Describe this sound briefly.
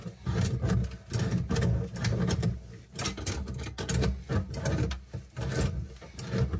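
Tongue-and-groove pliers gripping and working the old brass pop-up drain body.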